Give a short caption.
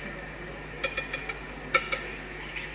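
Scattered clinks and taps of glass bottles and glassware being handled on a bar counter.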